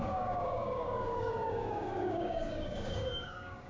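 JR West 223 series 2000 subseries train's Mitsubishi IGBT VVVF inverter and traction motors whining in several tones that fall steadily in pitch as the train slows, over the low rumble of the running gear. The sound fades toward the end.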